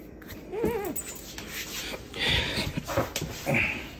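Belgian Malinois whining, one short whimper that rises and falls in pitch about a second in, with a few short noisy bursts from the dog later on.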